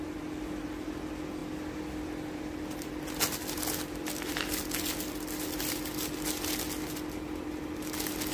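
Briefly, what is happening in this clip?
Clear plastic film wrapping around a plastic storage shelf crinkling and rustling as it is handled.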